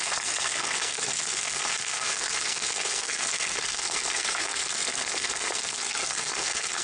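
Potato-starch-coated chicken thigh pieces (karaage) deep-frying in a pan of hot oil: a steady, crackling sizzle.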